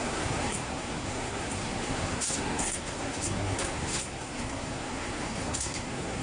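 Small metal parts clicking and scraping while a screw on a phone and mic mount is worked with a coin: about six short sharp clicks spread through, over a steady hiss.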